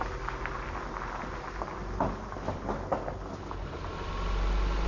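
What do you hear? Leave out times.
Car engine running low, with a few sharp clicks.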